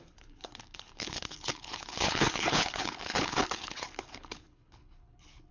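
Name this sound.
cellophane wrapper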